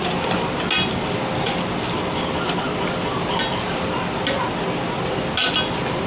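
A few short, sharp clinks of a hand and its rings against a steel plate as rice is mixed by hand, the loudest about half a second in and a double clink near the end, over a steady hiss.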